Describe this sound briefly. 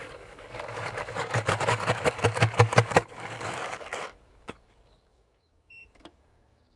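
Electric cement mixer running while a bag of cement powder is tipped into the turning drum: a scraping, rattling hiss over the motor's steady hum.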